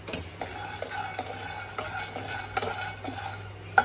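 Peanuts being stirred with a spatula in a nonstick pan as they roast, giving an irregular rattling and scraping with a sharp knock about four seconds in.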